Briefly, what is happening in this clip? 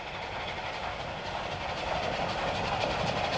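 Bulleid Battle of Britain class three-cylinder steam locomotive working hard uphill with five coaches: its exhaust beats grow louder as it approaches and passes.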